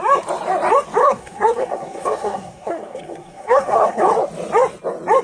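A dog barking and yelping over and over in quick runs of short, high rise-and-fall barks, with a brief lull about two and a half seconds in.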